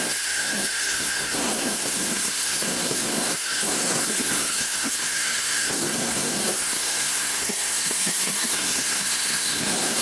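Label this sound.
circular saw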